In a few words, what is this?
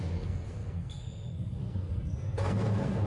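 basketball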